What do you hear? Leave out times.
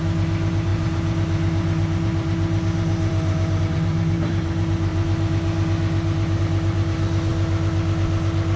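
Backhoe's diesel engine running steadily close up from the cab while it lifts a load on its hook.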